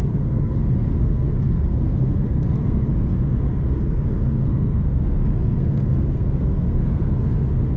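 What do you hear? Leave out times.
Airbus A330-200 cabin noise heard from a window seat beside the engine while the jet taxis: a loud, steady low rumble of the turbofans with a faint, even whine above it.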